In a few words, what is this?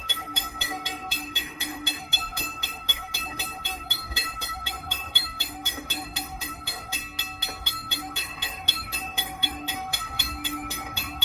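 crossing bell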